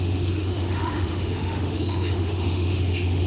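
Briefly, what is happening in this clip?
Outdoor ambience of a steady low hum with many short, faint bird calls scattered through it.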